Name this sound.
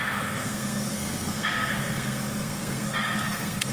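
metal parts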